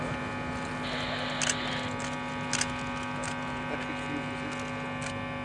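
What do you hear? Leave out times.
A steady electrical hum made of several held tones that do not change in pitch, with a higher buzzing layer that comes and goes and a few faint clicks.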